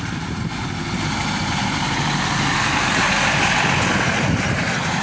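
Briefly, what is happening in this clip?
Mitsubishi flatbed truck's diesel engine running as the truck drives up and draws alongside.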